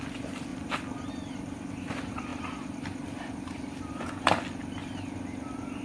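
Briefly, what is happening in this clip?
Dog dragging and carrying a dry palm frond across bare dirt.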